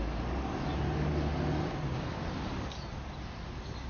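A passing motor vehicle on the road: a low engine rumble with a steady hum, strongest for the first two and a half seconds, then easing into general traffic noise.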